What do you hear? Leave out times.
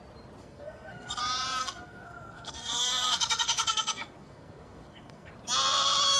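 Goat kids bleating: five separate calls, the last two longer, louder and quavering.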